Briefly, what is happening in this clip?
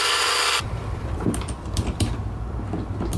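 Cordless drill-driver backing out the grinder's housing screws in two short runs.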